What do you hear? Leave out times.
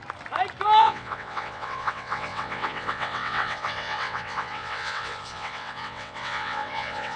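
Yosakoi dancers' voices.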